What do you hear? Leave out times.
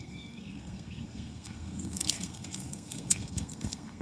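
Masking tape being peeled off freshly spray-painted car bodywork: faint crackling and ticking as it lifts.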